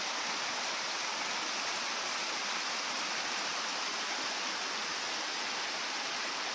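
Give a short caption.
Steady rushing noise, like wind or running water.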